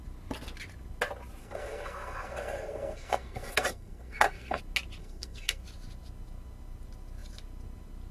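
Plastic die-cutting plates, a metal circle die and card being handled and set in place: a string of sharp clicks and taps, with a rubbing scrape lasting about a second and a half from about one and a half seconds in.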